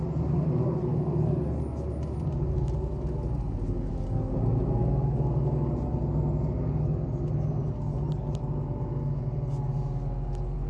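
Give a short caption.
MAZ-103 city bus on the move: its diesel engine runs under load with a heavy low rumble, its pitch rising and falling several times as the bus speeds up and slows down.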